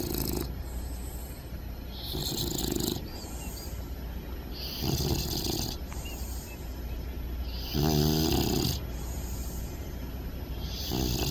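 A bulldog puppy snoring in deep sleep, about one snore every three seconds, five in all. The fourth snore is the loudest and has a buzzing, rattly tone.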